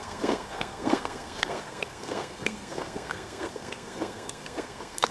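A person biting and chewing a Britannia 50-50 Maska Chaska salted cracker biscuit close to the microphone, with irregular crisp crunches.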